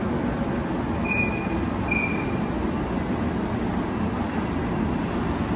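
Steady low background rumble of an indoor space, with two short high chirps close together about one and a half seconds in.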